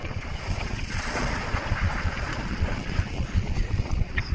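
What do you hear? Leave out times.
Wind rumbling and buffeting on a handheld camera's microphone, unsteady and gusty, with handling noise and a couple of small clicks.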